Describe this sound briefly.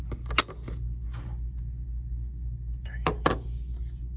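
Small hard plastic clicks and taps from handling the AirPods Pro 2nd-gen charging case and earbuds.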